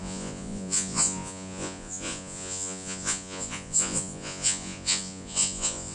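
Close-up eating sounds of a person eating rice and fish by hand: chewing and lip-smacking, heard as a string of short, irregular wet mouth clicks, a few a second.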